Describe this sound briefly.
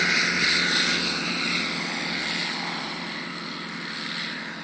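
Pipistrel Sinus light aircraft's propeller engine running through its take-off and climb-out.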